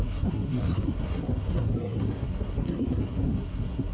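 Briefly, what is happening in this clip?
Steady low rumble of engine and tyres heard from inside the cabin of a moving Mercedes-Benz X-Class pickup.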